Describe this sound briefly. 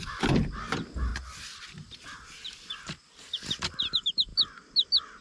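Baby meat chicks peeping.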